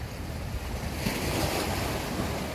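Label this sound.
sea waves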